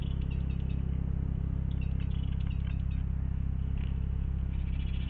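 Small songbirds chirping in short, quick bursts over a steady low hum, which is the loudest sound.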